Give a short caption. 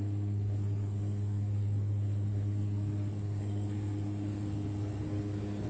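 ATR 72 turboprop engine and propeller at climb power just after takeoff: a steady, loud drone with a deep propeller hum, heard inside the cabin beside the engine.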